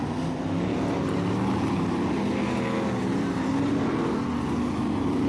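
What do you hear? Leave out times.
Several BriSCA F1 stock cars' V8 engines racing together, their pitch rising and falling as the cars accelerate down the straights and lift for the bends.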